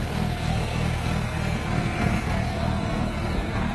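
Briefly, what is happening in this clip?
John Deere 4430 tractor's diesel engine idling steadily, with a few short knocks.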